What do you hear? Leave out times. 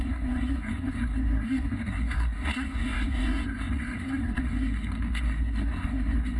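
Polaris RZR side-by-side's engine running steadily while driving on a dirt trail, heard from inside the open cab.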